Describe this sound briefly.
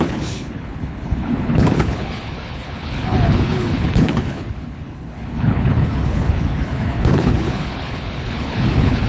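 Aerial fireworks shells bursting.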